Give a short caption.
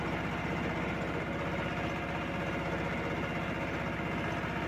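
Mahindra 24 hp mini tractor's diesel engine running steadily as the tractor drives, heard close up from the driver's seat.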